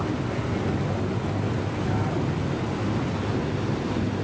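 Automatic gauze bandage bleaching machine running: a steady, even rushing noise with no distinct beats or tones.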